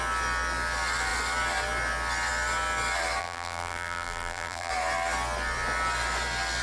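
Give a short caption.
Cordless electric pet clippers buzzing steadily as they cut through a dog's curly coat, the pitch dipping and wavering as the blade moves through the hair.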